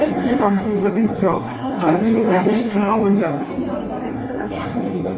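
Several people's voices talking over one another, with no other sound standing out.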